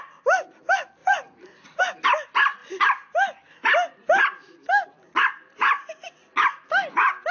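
Small dog giving a fast run of short, high yips, about two or three a second, each rising and falling in pitch. It is vocalizing at its owner as if trying to talk back.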